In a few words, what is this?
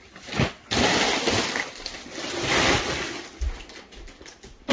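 cloth rustling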